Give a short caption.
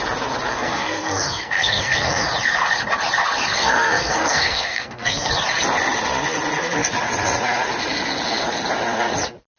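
Handheld rotary tool with a cut-off disc running against the wooden stern of a model ship hull.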